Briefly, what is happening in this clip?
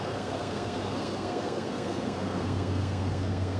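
Speedboat running at speed: a steady engine drone under a noisy rush.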